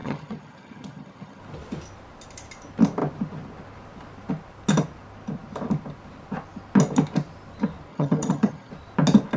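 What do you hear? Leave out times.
Metal wrench clicking and knocking on a nut fitted through the top of a plastic 50-litre tank as it is tightened.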